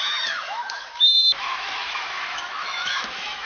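Young players shouting on an indoor futsal court, with short knocks of the ball, and one short, loud referee's whistle blast about a second in.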